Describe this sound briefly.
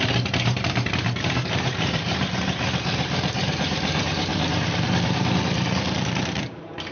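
A 1963 Ford Galaxie 500's Ford 427 V8 running loudly up close.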